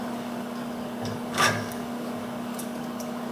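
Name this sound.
cordless screwdriver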